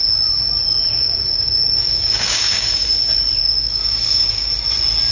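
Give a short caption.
Hand tools, a hoe and a short pick, scraping and chipping into a packed earth wall, ending in a run of quick scratchy strikes.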